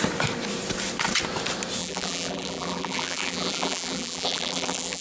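Handling noises of a Norton tri-stone oilstone sharpener in its black case being moved about on a wooden table: scattered clicks and knocks, the loudest about a second in, over a faint steady hum.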